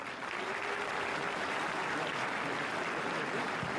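Large audience applauding in a hall. The clapping swells up within the first half second and then holds steady.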